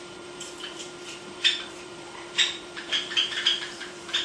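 Java sparrow pecking at and clambering on a small woven rattan ball on a window rail: light, sharp taps and scrapes, one about one and a half seconds in, then several in quick succession around three seconds, over a steady faint hum.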